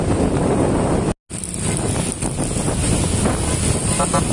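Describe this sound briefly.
Motorcycle engines running in a slow-moving convoy, heard from a moving motorbike with heavy wind rush on the microphone.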